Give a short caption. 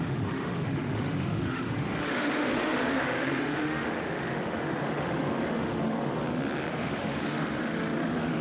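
Onboard sound of a dirt-track racing motorcycle engine revving up and easing off as it laps, its pitch repeatedly rising and falling.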